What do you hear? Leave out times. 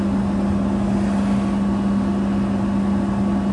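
A steady low hum at one pitch over a faint hiss, with nothing else standing out.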